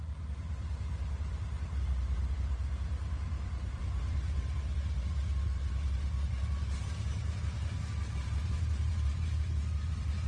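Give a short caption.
HO-scale model freight train rolling past on the layout track.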